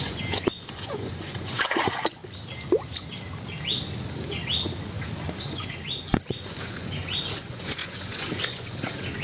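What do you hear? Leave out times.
Shallow water sloshing and splashing as bamboo-and-net fish and crab traps are handled and lifted in it, with sharp knocks from the trap frames now and then.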